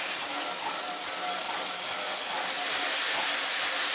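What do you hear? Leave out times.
JR East Class C61 steam locomotive C61-20, standing at the platform, venting steam with a steady, loud hiss.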